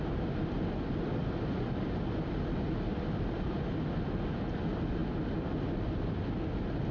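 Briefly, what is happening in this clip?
Steady road noise inside a car driving at highway speed: tyres on the pavement and the running engine make an even, low-pitched drone that doesn't change.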